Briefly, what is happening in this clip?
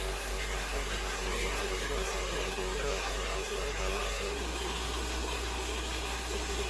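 Canister steam cleaner running while its cloth-wrapped tool is worked over fabric upholstery.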